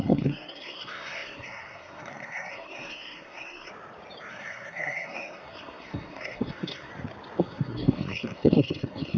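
Small songbirds singing outdoors: a run of short rising and falling chirps and warbled phrases over a faint hiss. There are low rumbling bursts at the start and again near the end.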